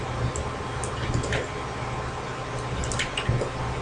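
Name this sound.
computer mouse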